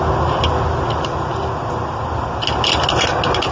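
A doorbell button pressed by hand, making a quick run of sharp clicks near the end and no chime: the doorbell is not working. Before the clicks there is only a faint hush.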